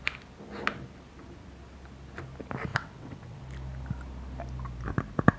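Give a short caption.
A person biting and chewing crunchy chocolate-coated sweets, in scattered crunches.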